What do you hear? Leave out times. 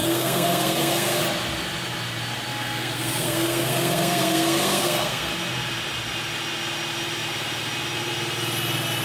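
2013 Mustang GT's 5.0-litre Coyote V8, fitted with a cold air intake and 90 mm throttle body, idling with a few short revs.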